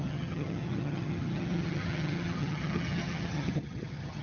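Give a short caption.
Supercar engines running at low revs as the cars pull slowly away, over crowd chatter, with two abrupt cuts.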